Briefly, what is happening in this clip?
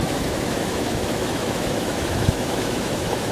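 Spillway water rushing and churning below a dam, a steady rush of whitewater, with a few brief low buffets of wind on the microphone.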